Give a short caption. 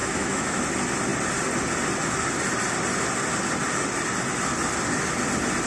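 Steady, even background noise like a ventilation hum.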